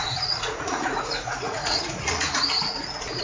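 A loft full of domestic pigeons: short flurries of flapping wings now and then, with faint high cheeping.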